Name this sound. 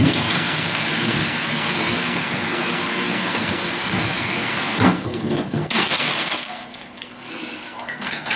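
water tap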